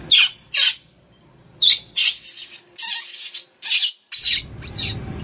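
Baby monkey squealing in a run of about ten short, shrill screeches, broken by brief silences.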